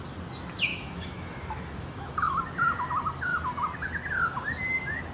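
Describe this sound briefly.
Wild birds chirping and calling on and off, short quick chirps and trills throughout.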